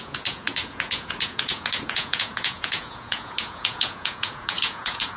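A rapid run of sharp clicking taps, about four to five a second, uneven in loudness, over a faint hiss.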